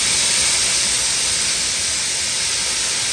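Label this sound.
steam locomotive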